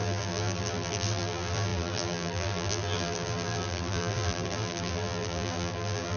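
Beef, vegetables and lagman noodles frying in a kazan over a low flame: a steady sizzle with scattered small crackles and pops.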